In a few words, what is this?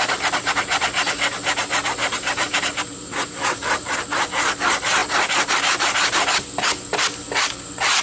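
wire brush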